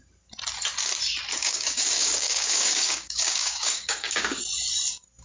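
Dense crinkling and crunching of snack biscuits being broken up by hand, starting about half a second in and stopping shortly before the end.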